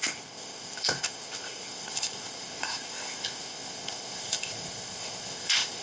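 A spoon clinking against a bowl of rice: a few sharp, separate clicks, the two loudest close together near the end.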